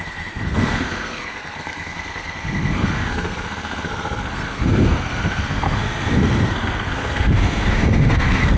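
Honda Africa Twin CRF1000L parallel-twin engine pulling away from a stop, its pitch rising as it accelerates. Wind rumble on the helmet microphone builds in the last couple of seconds as the bike gathers speed.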